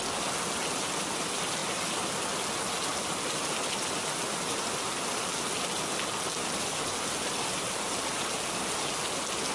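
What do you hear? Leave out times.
Rain falling on shallow floodwater and wet ground, a steady even hiss with no break.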